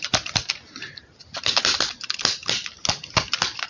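EMI Hi-Dynamic C60 plastic cassette slapped repeatedly against an open palm in different directions: a quick, irregular run of sharp clacks with a short lull partway through. It is being done to loosen hubs stuck from long storage so the tape will turn freely.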